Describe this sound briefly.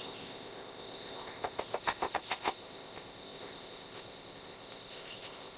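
Steady chorus of night insects such as crickets, a shrill pulsing trill at two high pitches.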